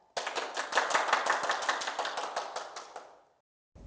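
A fast, dense run of sharp clicks begins suddenly and fades away over about three seconds.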